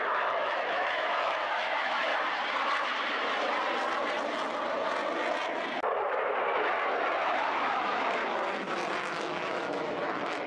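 Loud, steady jet engine noise from a Eurofighter Typhoon's twin Eurojet EJ200 turbofans as the fighter flies a display, with a slow whooshing sweep in its tone. It eases slightly in the last few seconds.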